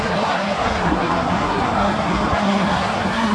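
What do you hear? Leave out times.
Claas tractor running steadily as it pulls a twin-rotor hay rake through mown grass, with a steady low engine hum.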